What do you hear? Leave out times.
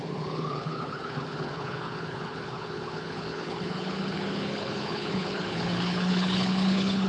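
Engine-driven machinery running steadily with a low hum.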